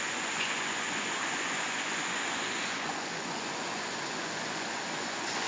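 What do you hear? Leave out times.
River rapids rushing over rocks, a steady noise of fast shallow water.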